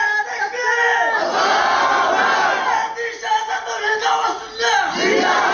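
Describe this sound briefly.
A crowd shouting slogans together in several loud rounds.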